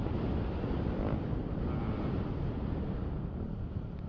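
Heavy wind rumble on the microphone of a moving scooter. Underneath it the Yamaha NMAX's engine runs through its AHM aftermarket exhaust at road speed.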